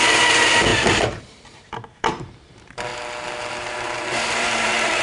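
Makita cordless drill-driver driving screws into a timber bracket. The motor whines for about a second and a half, its pitch dropping slightly, then stops with a few knocks. After a pause of about two seconds it runs again for the next screw.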